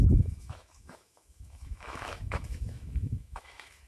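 Wind gusting on the microphone as a low, uneven rumble, strongest in the first half-second and lighter after, with a few footsteps on dry ground.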